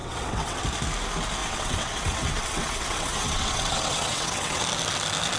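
Small battery-powered hobby motor switched on just as the clip begins, its spindle pressing on a bottle-cap wheel to drive a homemade toy car. It runs as a steady buzzing rattle.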